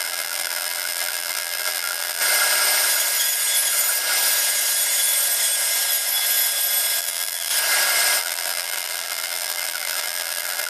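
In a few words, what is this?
bandsaw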